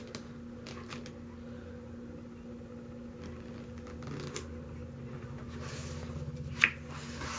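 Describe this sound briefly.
Photobook pages being handled and turned by hand: paper rustling and swishing.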